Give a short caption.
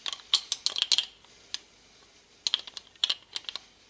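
Bursts of sharp metallic clicks from a ratchet ring spanner working a nut on the cast body of an old air blow gun during disassembly, with small metal knocks as the part and tools are handled. The clicks come in irregular runs with short pauses between them.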